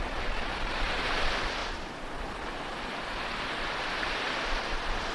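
Small waves washing onto a sandy shore, swelling about half a second in, then dropping off suddenly, and swelling again around three and a half seconds in, with a low rumble of wind on the microphone underneath.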